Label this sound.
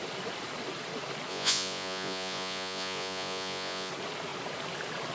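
clicks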